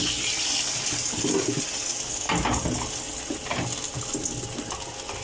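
Chicken quarters frying in their own oil inside a freshly flipped, closed Dessini double-sided grill pan: a steady sizzle that slowly dies down. A soft knock about two and a half seconds in.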